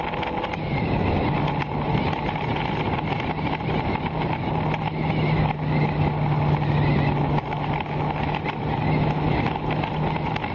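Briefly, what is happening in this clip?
Motorcycle engine running at a steady cruising speed.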